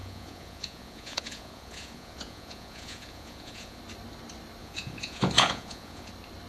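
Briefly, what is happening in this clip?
Vegetable peeler scraping the skin off a raw red potato in short, soft strokes, with light clicks between them.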